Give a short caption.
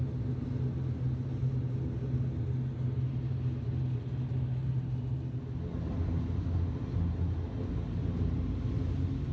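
ATR 42-600's turboprop engines and propellers droning steadily, heard inside the passenger cabin, with a strong low hum.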